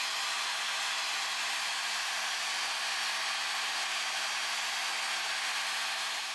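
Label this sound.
heat gun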